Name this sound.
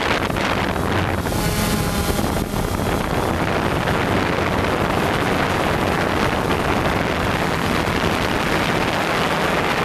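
drone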